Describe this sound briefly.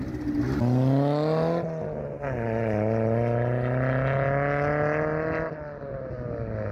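Chevrolet Corsa 1.6 four-cylinder engine through a straight-through dual exhaust, accelerating hard through the gears. The note climbs, drops at each upshift, and climbs again.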